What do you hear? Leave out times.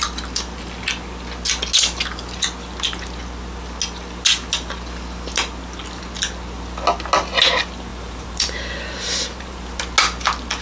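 Cooked king crab legs being cracked and picked apart by hand: sharp, irregular clicks and snaps of shell, with a few wetter rustles of meat pulled free and chewing.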